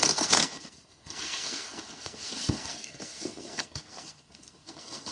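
Cardboard shipping box being handled and turned around on a desk: scraping and rubbing of cardboard in several bursts, with a couple of light knocks.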